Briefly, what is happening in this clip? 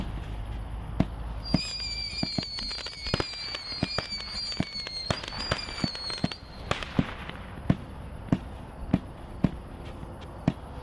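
Multi-shot aerial fireworks cake firing a sequence of shots: a run of sharp launch thumps and bursting bangs, with two stretches of warbling whistles. The later shots break into crackling bursts.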